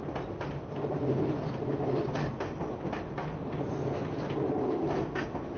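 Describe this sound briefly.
R46 subway cars pulling out along an elevated steel structure: wheels clicking irregularly over rail joints over a steady low hum and rumble.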